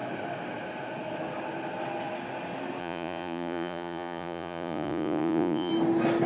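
Inside an E233-series electric train's motor car: the inverter and traction motors hum over running noise. About three and a half seconds in, a tone sets in and rises slowly in pitch while the sound grows louder, as the train accelerates.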